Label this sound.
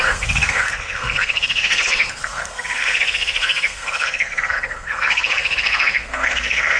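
frog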